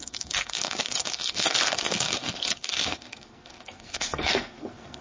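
Foil wrapper of an O-Pee-Chee baseball card pack crinkling and tearing as it is ripped open by hand for about three seconds, then a few softer rustles as the cards are slid out.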